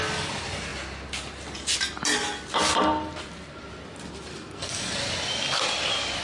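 A few metal clinks and knocks of a stainless steel plate against an iron kadai as thick chicken gravy is scooped up, the sharpest clink near the end with a brief ring.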